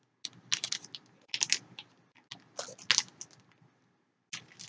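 Plastic-wrapped goodies being handled and rummaged in a cardboard box: four short bursts of crinkling and rustling packaging with quiet gaps between.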